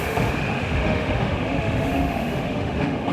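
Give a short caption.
Electric commuter train running on the line.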